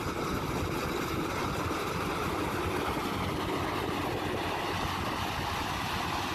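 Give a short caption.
Rice combine harvester running steadily as it harvests, a continuous machine drone.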